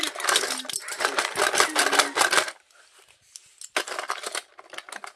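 Rapid clatter of small toy cars being dropped and jostled into the hard plastic dump bed of a toy dump truck, lasting about three seconds, then again briefly about three and a half seconds in.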